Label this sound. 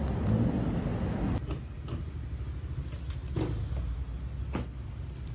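traffic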